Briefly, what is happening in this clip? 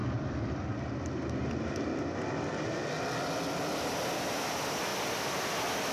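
A pack of USAC Silver Crown race cars running around a dirt oval, their engine notes rising and falling as the cars come past and pull away.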